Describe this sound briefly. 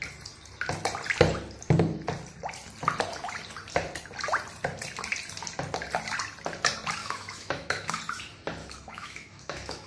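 Two young ducks splashing and paddling in a small plastic basin of water: irregular splashes and sloshing.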